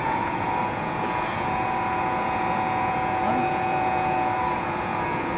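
A steady mechanical hum with several held tones over a faint hiss.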